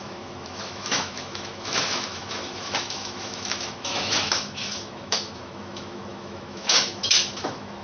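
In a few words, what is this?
drill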